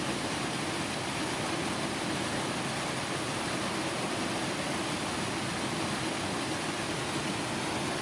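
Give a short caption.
Steady, even rushing noise with no separate events, of the kind made by running water.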